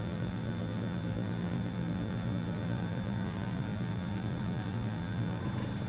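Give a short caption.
Vacuum pump running steadily with a low, even hum as it draws the air out of a flask of cold water, lowering the pressure inside.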